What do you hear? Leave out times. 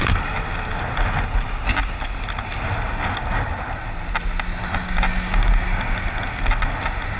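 Riding a bicycle on a tarmac road, heard from a camera on the bike: a steady rumble of tyres and wind on the microphone, with scattered small rattles and clicks.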